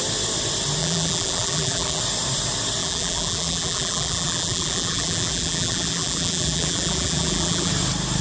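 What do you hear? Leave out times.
A steady high hiss, with a low hum of motorbike engines passing on the road beneath it.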